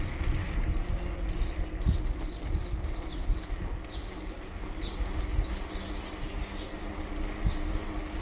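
Bicycle rolling along an asphalt street: a steady low road and wind rumble on the bike-mounted microphone. Small birds chirp in short calls over it throughout.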